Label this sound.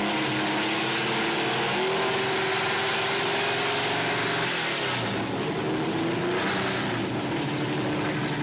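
race car engine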